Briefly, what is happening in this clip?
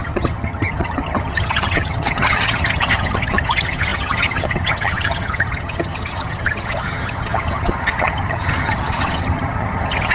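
Young ducks bathing in a small paddling pool, splashing and flapping water about, with water trickling steadily.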